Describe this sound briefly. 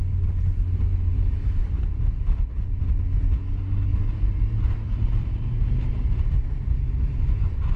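Motorcycle at road speed: a steady low rush of wind on the microphone, with the engine's note faintly rising and falling underneath as the bike speeds up and slows through the bends.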